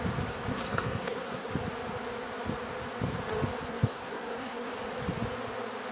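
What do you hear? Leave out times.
Swarm of honey bees buzzing steadily in a continuous hum, with a few light knocks.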